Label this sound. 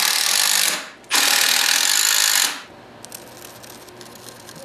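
power drill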